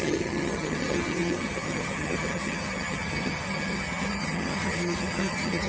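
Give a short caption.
Electric hand mixer starting up and running steadily with a constant hum, its beaters mixing powdered steamed-brownie flour mix into beaten eggs.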